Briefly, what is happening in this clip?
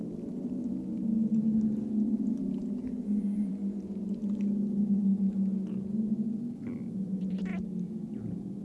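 A low sustained drone that wavers slightly in pitch and gently swells and fades, with a few faint clicks over it.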